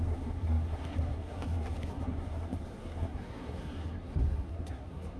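Tour van engine and road rumble heard from inside the cabin, a steady low drone with one sharp knock about halfway through.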